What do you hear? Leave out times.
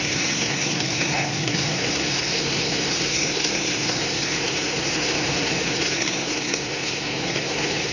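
Paneer cubes with capsicum and onion pieces sizzling in oil on a hot grill pan, with a few light spatula scrapes as the pieces are turned and a steady low hum underneath.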